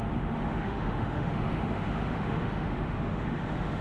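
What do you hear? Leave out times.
Steady road noise inside a moving car on a wet road.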